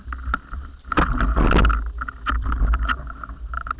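A tractor pulling a trailed Horsch cultivator passes close by, its engine rumbling low and steady, under a run of sharp clattering knocks from the road-closure signs and cones it has struck. The knocking is loudest and densest about a second in.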